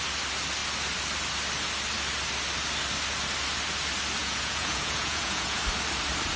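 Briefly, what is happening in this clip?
Waterfall, a steady rushing hiss of falling water, unchanging in level.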